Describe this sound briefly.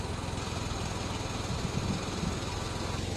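Car engine idling steadily, with a few sharp knocks.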